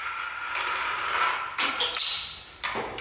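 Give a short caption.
Baby macaque giving short, high-pitched squeals again and again, with a towel rubbing over it.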